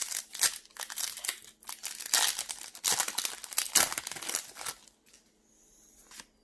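Foil wrapper of a Pokémon card booster pack crinkling and tearing as it is pulled open, for about five seconds, then a few faint ticks from handling the cards.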